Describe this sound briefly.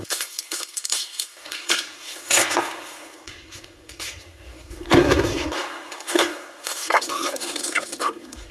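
Steel pistons on their connecting rods, from a Scania DC16 V8, clinking and knocking as they are handled and set down on a workbench.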